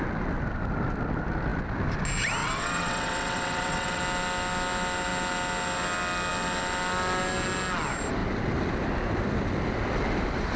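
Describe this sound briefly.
RC model airplane's motor and propeller whining under power.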